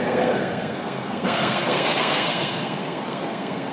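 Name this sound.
voice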